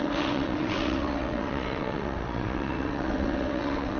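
Steady background hum with a low, even tone running under it, with two faint brief hisses early on.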